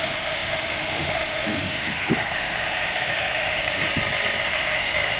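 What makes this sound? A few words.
air compressor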